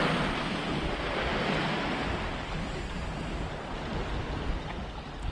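Surf washing onto the beach, a swell of wave noise easing off over a few seconds, with low wind rumble on the microphone.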